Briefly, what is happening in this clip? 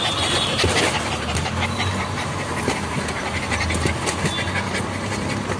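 Puppies panting and scuffling up close, with scattered sharp clicks and knocks as paws scrabble against a plastic basket.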